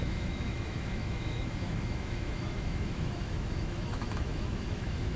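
Steady room noise, a low hum and hiss with a faint high whine, and a couple of faint clicks a little over three and a half seconds in from a computer mouse being clicked.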